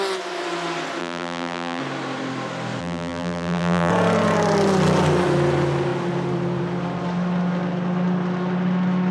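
Racing car engines at full throttle passing close by. One engine's note drops in pitch as the car goes past at the start. About three and a half seconds in, another car sweeps by, its note rising then falling, and it settles into a steady high-revving drone as the car pulls away down the straight.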